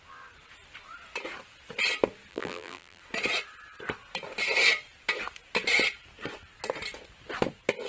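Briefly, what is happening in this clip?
A wooden spatula stirs onions and spice powders frying in a steel pot, scraping and knocking against the pot's sides and bottom.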